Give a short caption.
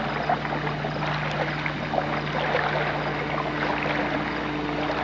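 Water lapping and trickling against a small fishing boat as it moves slowly.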